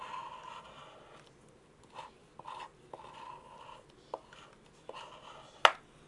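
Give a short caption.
The plastic edge of a fidget spinner is scraping the scratch-off coating from a lottery ticket in short, repeated strokes. A few sharp clicks follow.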